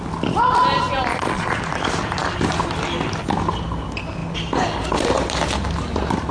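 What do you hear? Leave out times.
Tennis ball being struck by rackets and bouncing on a hard court: sharp pops at irregular intervals through a rally and the ball-bouncing before a serve.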